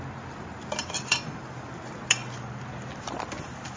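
Minivan power sliding door opening: a faint steady motor hum with a few light clicks from the door mechanism.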